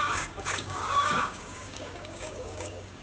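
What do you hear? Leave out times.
A chicken clucking.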